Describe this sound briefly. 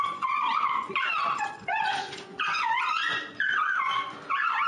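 A dog squeaking and whining in a long run of high-pitched cries and yips, each gliding up and down in pitch, one after another with hardly a break.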